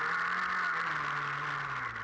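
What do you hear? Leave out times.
Off-road racing car's engine heard from inside the caged cabin at speed, its revs climbing and dropping in steps as it goes through the gears, under a loud steady rushing noise.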